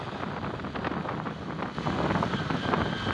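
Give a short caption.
Steady road and wind noise from a vehicle travelling along a highway.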